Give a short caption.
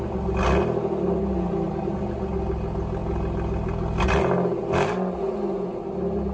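Exhaust of a 1987 Pontiac Firebird's 2.8 L V6 with a cat delete and aftermarket muffler, idling steadily with several short, sharp throttle blips spread through.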